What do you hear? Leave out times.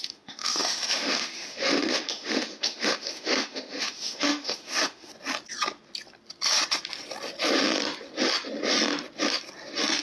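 A person biting and chewing hard, crunchy ice: a dense run of crunches, broken by a few brief pauses between bites.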